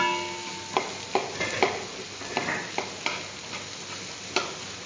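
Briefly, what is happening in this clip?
Julienned carrots and onions sizzling in oil in a nonstick frying pan, with a slotted spatula scraping and knocking against the pan at irregular moments as they are stir-fried.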